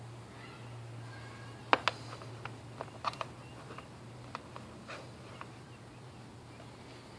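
A scatter of light clicks and taps, the loudest about two seconds in, as the small metal rear-view mirror mounting button is handled and wiped with a cleaning pad on a laptop's plastic palm rest, over a steady low hum.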